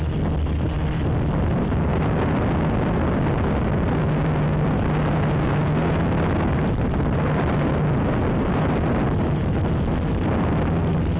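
Gaui 330X quadcopter's motors and propellers humming steadily in flight under loud rushing air noise.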